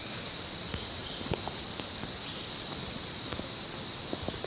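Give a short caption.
Steady high-pitched insect drone from the forest.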